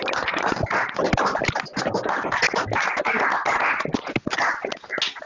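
Applause from many participants on an online video call, heard through their unmuted microphones as a dense, uneven clatter of claps that thins out near the end.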